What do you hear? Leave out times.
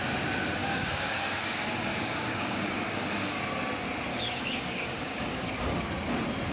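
Dockside cargo-handling machinery during crane loading.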